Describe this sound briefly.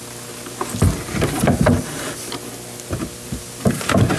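Hands handling the parts of a wooden acoustical scale model: irregular knocks, taps and scraping of the wooden frame and ceiling pieces.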